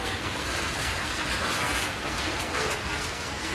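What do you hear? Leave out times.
Freight cars of a mixed freight train rolling past close by: a steady rumble of steel wheels on the rails, with scattered clicks and clanks as the cars go by.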